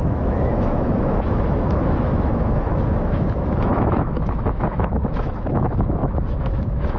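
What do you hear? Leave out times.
Downhill mountain bike ridden fast down a wet, muddy track, heard from the rider's helmet: a steady rush of tyres through mud and wind on the microphone.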